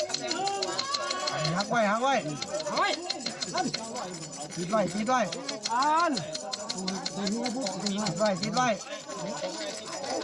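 Several men's voices talking and calling out over one another, with a fast ticking in the background through the first half.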